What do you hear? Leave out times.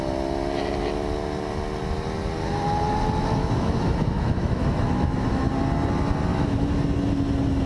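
Kawasaki Ninja 300's parallel-twin engine running at high revs on track, heard onboard over heavy wind noise. Its pitch rises and falls through gear changes.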